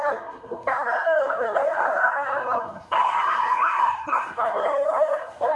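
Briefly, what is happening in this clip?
Dogs howling and whining in long, high-pitched cries, a scared dog's reaction to a fake tiger.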